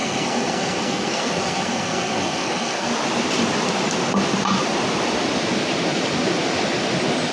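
Steady rush of a shallow, rocky stream. About four seconds in come three quick sharp knocks, the last the loudest.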